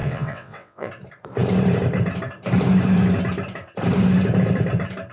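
Zündapp C50 Sport's 50 cc two-stroke single-cylinder engine running and being revved, surging up about five times with brief dips in between.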